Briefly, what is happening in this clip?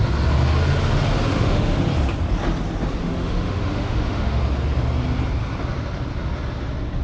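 Heavy diesel logging trucks going by in city traffic: deep engine rumble and tyre noise that swell and fade as each truck and passing car goes by, with a few brief sharp clicks.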